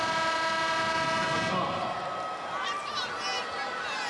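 Basketball arena horn sounding one steady blast of a bit under two seconds, then cutting off, most likely the scorer's table signalling a substitution. Arena crowd noise and voices follow.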